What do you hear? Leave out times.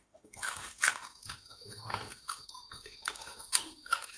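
Close-up eating sounds: chewing and slurping of spicy fried instant noodles, with many small wet clicks and smacks of the mouth.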